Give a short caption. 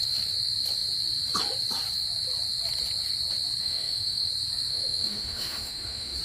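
Insects chirring in a steady, continuous high trill.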